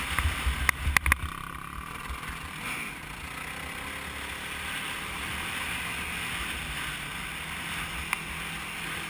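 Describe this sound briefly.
Onboard sound of a quad riding fast on a dirt road: the engine running under throttle beneath a steady rush of wind and tyre noise.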